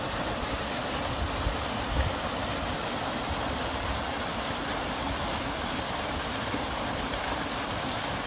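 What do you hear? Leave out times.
Mountain waterfall: a steady rush of falling water splashing onto rocks.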